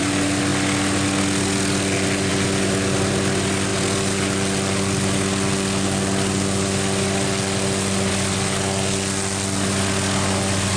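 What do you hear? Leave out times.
Police helicopter's engine and rotor running steadily: a continuous loud hum with several held tones that stay even throughout.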